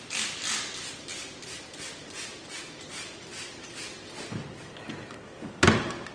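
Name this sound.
spray bottle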